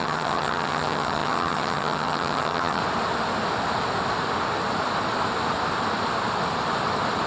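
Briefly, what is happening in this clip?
Stream water rushing steadily: an even, unbroken hiss.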